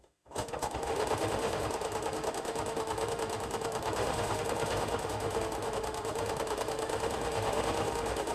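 Domestic sewing machine stitching at a steady, fast speed, a rapid even needle chatter that starts about half a second in. It is doing free-motion thread-painting stitches around a fabric appliqué flower.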